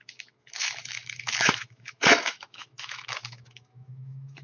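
Trading cards and their packaging handled by hand, giving irregular rustling with a sharp, louder crack a little past two seconds in.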